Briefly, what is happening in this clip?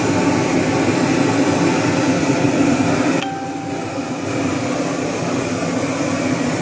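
Handheld gas blowtorch burning with a steady loud hiss as it singes the fur off a hanging dog carcass.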